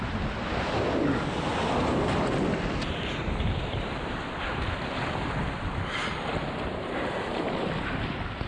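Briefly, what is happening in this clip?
Rough, foaming sea rushing and splashing around a sit-on-top kayak as it is paddled out, in repeated surges, with wind buffeting the microphone.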